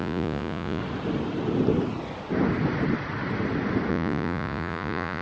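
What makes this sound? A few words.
wind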